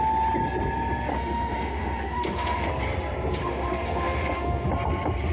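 Interior of an Öresundståg electric multiple unit running: a steady low rumble with a faint whine that rises slowly in pitch as the train gathers speed, and scattered clicks from the wheels over the track.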